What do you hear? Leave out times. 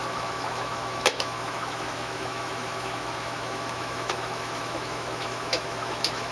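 Aquarium sump water running and air bubbling up through an algae scrubber's sliced airline, steady under a low hum. A few sharp clicks.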